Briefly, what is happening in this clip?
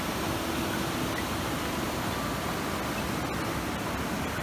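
Mountain river rapids rushing over boulders.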